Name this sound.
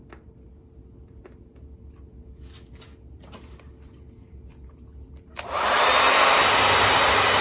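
heat gun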